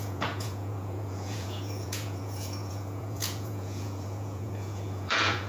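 A glass cup set down on a hard kitchen counter with one sharp knock about five seconds in, ringing briefly. A few faint clicks come before it, over a steady low hum.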